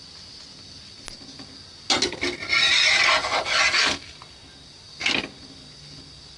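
A sharp click about a second in, then a metal slotted spatula scraping and rubbing a roti across a nonstick frying pan for about two seconds. A brief second scrape follows about a second later.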